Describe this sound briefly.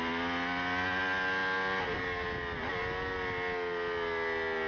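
Sport motorcycle's engine at racing pace, heard from the rider's seat.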